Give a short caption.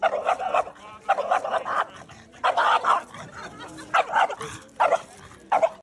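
A dog barking repeatedly: about a dozen loud barks, the first few longer and drawn out.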